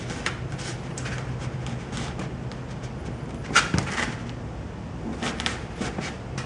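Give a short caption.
Light scattered clicks and rubbing from handling a foam pool noodle and the coat-hanger wire being worked down through its wall.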